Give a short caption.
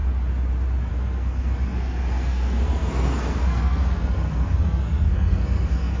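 City street traffic: cars driving through an intersection and past.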